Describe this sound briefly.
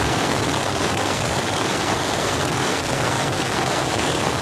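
Aircraft engine and rushing air heard from inside the cabin: a steady, loud noise with a low rumble underneath.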